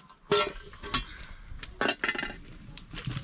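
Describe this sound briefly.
A run of light clinks and knocks from objects being handled.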